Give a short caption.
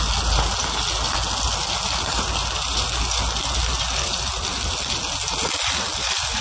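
Food sizzling faintly in a frying pan over a small wood-burning camp stove, with light ticks and crackles.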